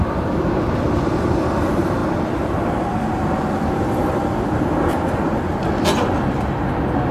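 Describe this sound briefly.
Steady rumble of vehicle traffic.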